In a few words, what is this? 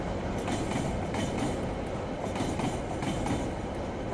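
freight train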